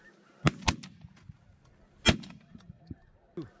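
Three shotgun blasts: two in quick succession under a second in, then a third, the loudest, about a second and a half later.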